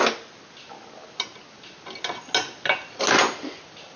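Sharp metal clicks and knocks as a heated chainsaw crankcase half is handled on the bench and a main bearing is set into its seat, which it takes with effectively no resistance. The knocks are scattered, with a brief clatter at the start and a few stronger knocks near the end, the loudest about three seconds in.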